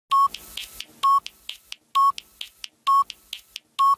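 Countdown timer beeping: five short, single-pitch beeps about a second apart, with faint ticks between them.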